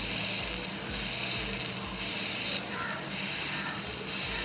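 Spoon stirring and fluffing freshly cooked cauliflower biryani in an aluminium pressure cooker pot: a soft, steady rustling and scraping of rice with no sharp knocks.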